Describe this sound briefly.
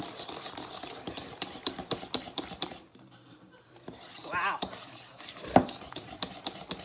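Sourdough pancake batter being beaten by hand with a wire whisk in a mixing bowl: a fast, busy clicking and scraping of the wires against the bowl, with clinks of a metal spoon. One sharp knock.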